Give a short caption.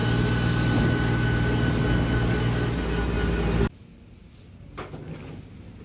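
Tractor's diesel engine running steadily under way on a road.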